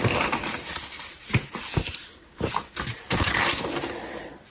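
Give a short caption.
Cardboard packaging and paper leaflets handled by hand: rustling, scraping and sliding in irregular bursts, with a few short pauses.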